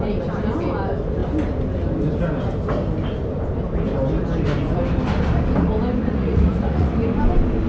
Haymarket NSW, Australia - Chinese dumpling restaurant
Sitting down to a lunch of some dumplings. Recorded with Olympus LS-12